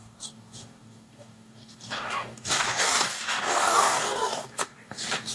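A strip of artist's tape being peeled off painting paper: after a quiet stretch, a rough ripping rasp starts about one and a half seconds in and lasts about two and a half seconds.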